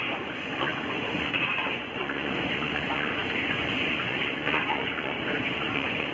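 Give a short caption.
Water swished and scooped around a large steel wok with a steel ladle as the wok is rinsed out, over a steady noisy rush.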